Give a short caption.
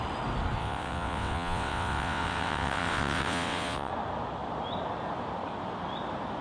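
Road traffic noise: vehicles passing on an open road as groups of road cyclists ride by, a steady rushing sound that changes abruptly a few times.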